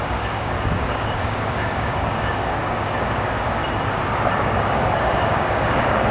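Loram rail grinder train approaching while working the track: a steady low engine drone under a broad rushing grinding noise that grows louder toward the end.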